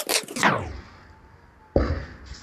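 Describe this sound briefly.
Kitchen knife thin-slicing an onion on a bamboo cutting board.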